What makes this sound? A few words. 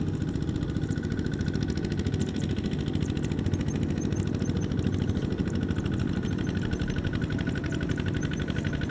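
tractor engine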